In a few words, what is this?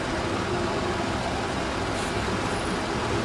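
traffic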